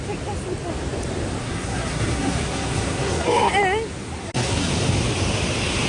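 Rushing river water in spate: a steady, dense noise of fast-flowing water. A short wavering vocal call comes about three and a half seconds in, and the noise changes abruptly a second later.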